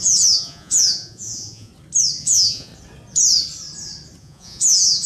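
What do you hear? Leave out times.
Female pleci (white-eye) calling noisily over and over.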